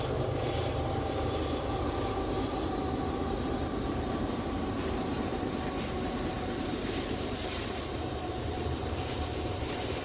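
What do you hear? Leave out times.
Union Pacific westbound intermodal train passing, led by three diesel locomotives running under power.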